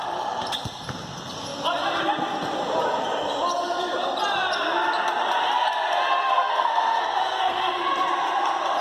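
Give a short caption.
A futsal ball being kicked and bouncing on a hard indoor court, over players' shouts echoing in the gymnasium.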